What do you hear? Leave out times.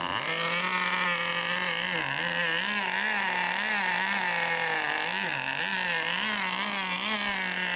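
K&B vintage nitro RC outboard engine running loud, its speed wavering up and down.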